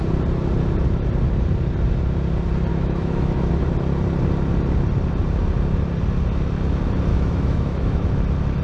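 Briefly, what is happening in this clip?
Steady rumble of a moving road vehicle's engine and tyres at an even speed, with wind noise on the microphone.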